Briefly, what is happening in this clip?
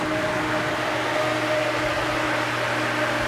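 Large iLiving warehouse fan of a tornado chamber running steadily, rated at 6,000 cubic feet per minute and turned down to about 40%: a constant rush of air with a steady hum.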